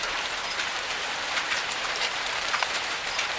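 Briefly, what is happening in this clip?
Light rain of big, scattered drops falling on a wooden deck: a steady soft hiss with many separate small taps of single drops hitting the boards.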